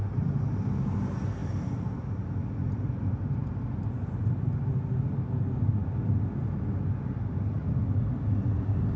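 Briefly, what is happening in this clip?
Steady rumble of a moving car, its engine and tyre noise heard from inside the cabin.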